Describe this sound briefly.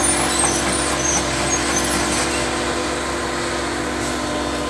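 Tracked forestry carrier's diesel engine and hydraulics running steadily while the machine crawls through brush.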